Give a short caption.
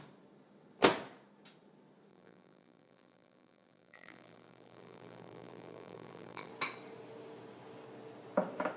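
Kitchen sounds: a few sharp knocks and clicks.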